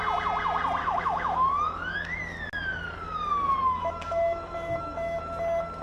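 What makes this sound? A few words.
siren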